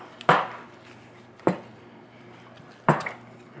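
A spoon knocking against a glass mixing bowl while stirring stiff biscotti dough: four sharp knocks at uneven intervals, each with a short ring.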